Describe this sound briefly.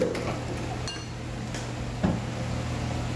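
Wooden spatula stirring food in a stainless steel pot and knocking against its side, a few sharp knocks spread through, over a steady low hum.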